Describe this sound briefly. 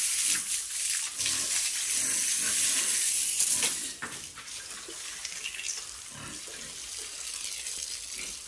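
Hose spraying a strong jet of water over pigs and a concrete pen floor.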